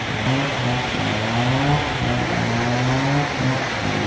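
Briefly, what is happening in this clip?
A motor vehicle engine running, its pitch rising again and again as it accelerates.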